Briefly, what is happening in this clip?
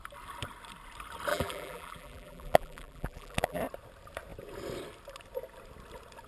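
Water moving and gurgling, heard muffled through an underwater camera.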